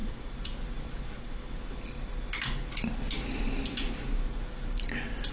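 Several scattered, sharp clicks of a computer mouse and keyboard being operated, over a faint low hum.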